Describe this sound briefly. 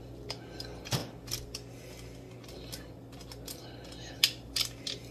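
Fingers placing and pushing seasoned fries apart on a foil-lined sheet pan: light scattered taps and crinkles of the foil.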